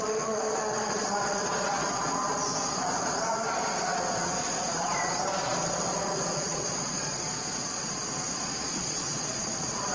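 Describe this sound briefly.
Steady, high-pitched insect chorus of forest insects droning without a break, sitting in two high bands of pitch.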